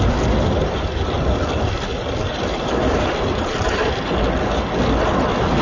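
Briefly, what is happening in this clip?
City street noise heard while riding a bicycle: a steady low rumble.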